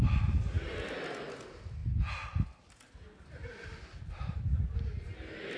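Low rushing rumble of a man riding a large pendulum, swelling and fading with each swing, with noisy breathing.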